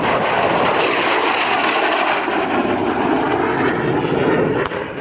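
Turbojet of a MiG-17 jet fighter flying past: a loud, steady rush of jet noise that eases off slightly near the end.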